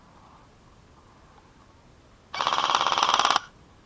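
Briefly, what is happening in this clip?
Airsoft rifle firing two full-auto bursts at close range.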